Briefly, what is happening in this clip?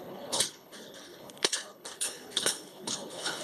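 Gunshots: many sharp reports at irregular intervals throughout, some louder than others.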